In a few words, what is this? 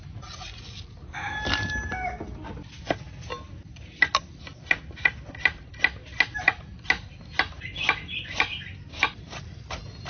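knife chopping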